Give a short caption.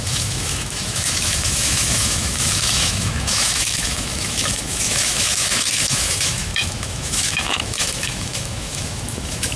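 A small fire of dry twigs and leaves crackling, with dry leaves and sticks rustling and snapping as it is fed by hand.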